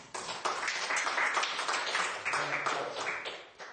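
Audience applause, many hands clapping, starting just after a spoken "thank you", holding steady for about three seconds and fading out near the end.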